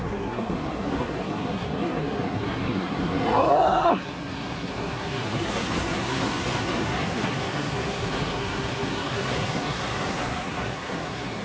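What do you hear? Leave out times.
Surf washing in over a rocky shore, with wind buffeting the microphone.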